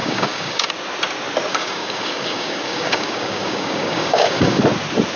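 Scattered light clicks and rattles of plastic parts and wiring being handled and refitted in a car's engine bay, with a cluster of louder knocks and rustling about four seconds in, over a steady background hiss.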